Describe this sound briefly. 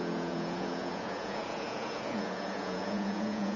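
Electrolux Precision bagless upright vacuum cleaner running loudly and steadily as it is pushed back and forth over a thick shag rug, its motor holding a steady whine.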